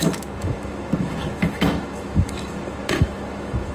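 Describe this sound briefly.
Irregular clicks and knocks of amplifier circuit boards and a metal heatsink being handled and set down on a wooden workbench.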